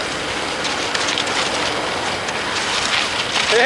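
Steady hiss of outdoor background noise with faint crackling, as picked up by an old home camcorder's microphone. Faint voices come and go, and a voice speaks briefly near the end.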